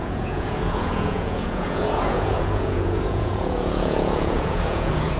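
A motor vehicle engine running close by over street noise, growing louder about one and a half seconds in.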